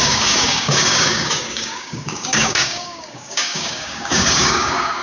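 Ice hockey play in an echoing rink: about four loud thumps and slams, each trailing off, from puck, sticks and players striking the boards and ice.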